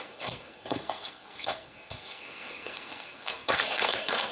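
Tarot cards being handled and laid on a tabletop: a few scattered soft snaps and slaps, then a quicker run of card clicks near the end as cards are pulled from the deck.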